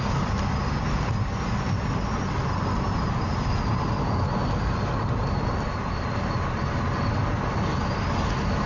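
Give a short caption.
Car engine and tyre noise heard from inside the cabin while driving on a highway.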